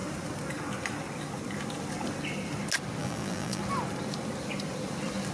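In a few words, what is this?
click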